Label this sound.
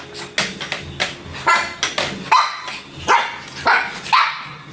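dog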